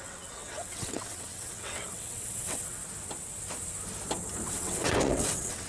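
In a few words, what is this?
insects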